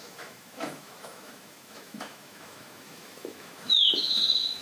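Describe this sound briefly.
Light taps and clicks of small hands on the plastic buttons of a baby's activity table.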